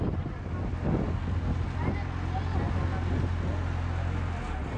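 Speedboat engine running at a low, steady idle while the boat docks, cutting out about four seconds in. Voices over it.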